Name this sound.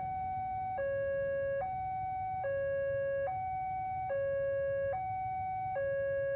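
level crossing alarm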